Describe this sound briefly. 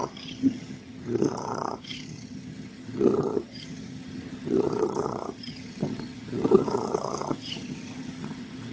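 Flame point Siamese cat purring faintly while being petted.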